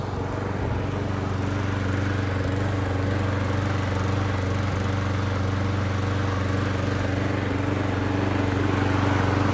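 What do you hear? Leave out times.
Yard Machines push mower's Briggs & Stratton single-cylinder engine running steadily after a carburetor cleaning, sounding okay.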